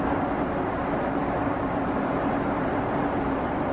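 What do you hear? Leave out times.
Steady cabin noise of a Boeing 777-300ER in cruise flight.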